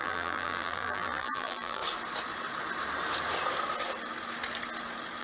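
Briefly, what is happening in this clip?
A truck's tyre rolls slowly over a titanium tube on pavement, the engine running low and steady.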